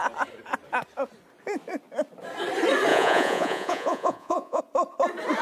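A man gagging and retching with short choking cries, including a quick run of them about four and a half seconds in, over laughter from a studio audience.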